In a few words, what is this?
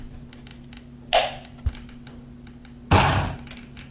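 RC car motor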